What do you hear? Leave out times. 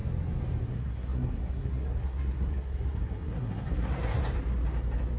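Double-decker bus engine and road noise heard from inside the saloon: a low rumble with the engine note rising and falling as the bus pulls away and slows.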